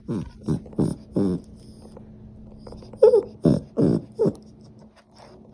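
A small long-haired puppy whining and grumbling close to the microphone. It gives four short calls in quick succession, each sliding down in pitch, then another four after a pause of about two seconds.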